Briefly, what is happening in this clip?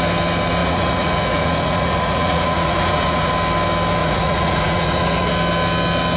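Steady drone of farm machinery at work: a CAT track tractor's diesel engine pulling a fertilizer applicator and air cart, with a steady whine running over it.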